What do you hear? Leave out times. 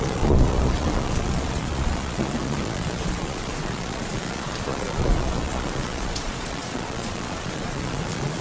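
Steady rain with thunder.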